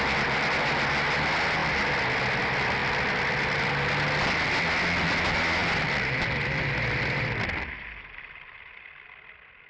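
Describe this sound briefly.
A quadcopter's electric motors and propellers whirring loudly right beside its onboard camera, the pitch wavering as the throttle shifts.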